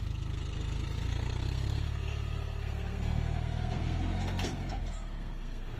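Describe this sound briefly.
John Deere 5050D tractor's three-cylinder diesel engine running.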